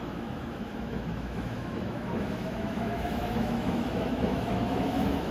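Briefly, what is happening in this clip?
Tokyo Metro 05 series subway train pulling away from the platform.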